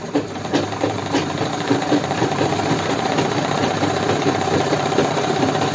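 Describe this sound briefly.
Sewing machine running a straight line of stitching through cloth.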